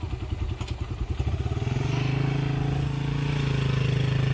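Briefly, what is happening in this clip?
Suzuki Raider 150 single-cylinder motorcycle engine idling with a quick pulsing beat.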